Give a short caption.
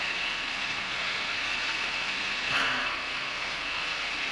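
Standing steam locomotive hissing steadily.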